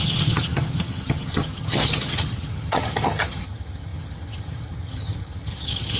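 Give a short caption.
Hens and an Australian brush-turkey pecking grain and scratching in dry leaf litter: scattered sharp clicks, rustles and scrapes.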